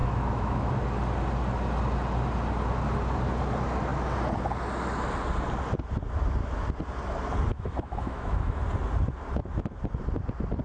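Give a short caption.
Steady road noise inside a taxi moving at expressway speed.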